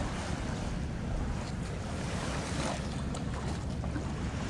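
Wind rushing across the microphone, with small waves lapping at the riverbank. A few faint, short sharp noises come around the middle.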